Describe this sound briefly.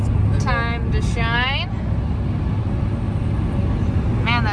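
Steady road and engine rumble inside a car's cabin at highway speed.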